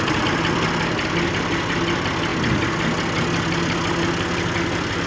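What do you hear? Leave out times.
Tractor engine running steadily.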